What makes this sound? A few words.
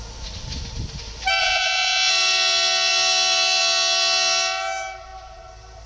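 train horn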